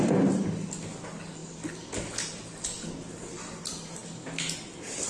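Close-up eating sounds of rice and fish curry eaten by hand: wet chewing and lip smacks with scattered small clicks, after a loud bump right at the start.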